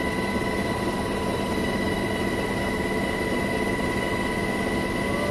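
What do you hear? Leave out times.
Steady in-flight cabin noise of a military transport helicopter, heard from inside: a constant drone of engines and rotors with a high, unchanging whine over it.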